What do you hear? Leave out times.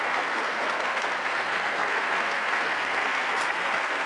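Steady, dense applause-like clapping noise that holds unbroken.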